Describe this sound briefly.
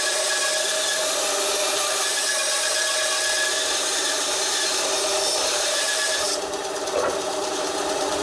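WEN BA3959 9-inch benchtop band saw, its 2.8-amp belt-driven motor running steadily as the blade cuts through a firewood log with a rasping sound.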